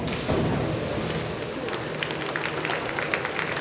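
A diver entering the pool head-first off a springboard: a splash about a quarter-second in, with water washing after it. Scattered hand claps from teammates follow from about halfway on.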